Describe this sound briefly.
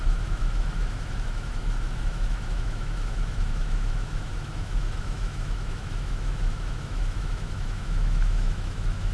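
Audi SQ7's 4.0 TDI V8 diesel and tyre noise heard inside the cabin: a steady low drone while the car slows from about 70 to under 40 km/h, with a faint steady whine above it.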